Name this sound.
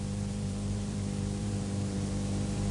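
mains hum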